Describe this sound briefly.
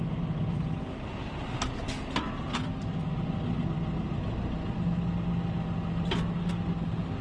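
Tractor diesel engine running steadily at low revs, with several sharp metallic clanks over it.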